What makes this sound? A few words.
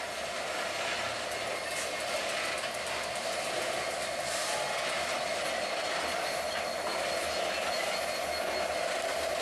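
freight train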